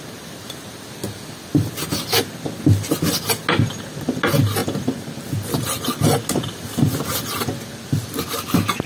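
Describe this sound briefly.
Hand food preparation.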